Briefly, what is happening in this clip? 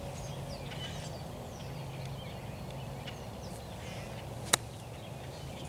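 A gap wedge striking a golf ball on a short chip shot.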